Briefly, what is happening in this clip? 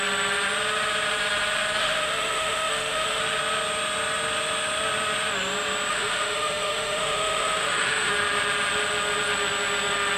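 Electric motors and propellers of a small FPV drone whining steadily in flight, heard from its onboard camera.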